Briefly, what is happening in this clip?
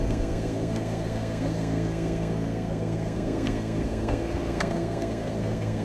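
Outboard motor running steadily at speed as the small aluminium boat drives through choppy lake water.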